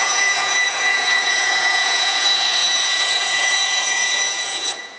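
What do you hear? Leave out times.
Forrest Manufacturing vertical-blade bandsaw with a 1-inch blade on 20-inch wheels, ripping a structural insulated panel of wood skins around a urethane foam core: a loud, steady, high whine.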